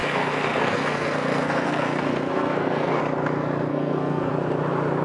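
Snowblower engine running steadily under load while it throws snow, a constant motor hum over a wide rushing noise that eases a little about two and a half seconds in.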